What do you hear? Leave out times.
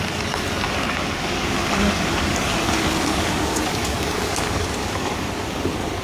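A steady noisy hiss with a few light, sharp clicks of a metal tool against the hive's wooden frames.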